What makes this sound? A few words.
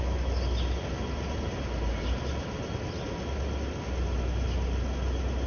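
outdoor ambience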